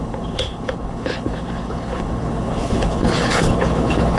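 Small plastic clicks and rustling as hands work an XT60 battery connector at the nose of a foam RC plane, with one sharp click about half a second in and more handling near the three-second mark.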